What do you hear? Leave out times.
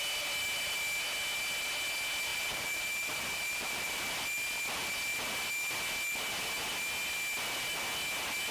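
Jet truck's jet engine running with a loud, steady high whine.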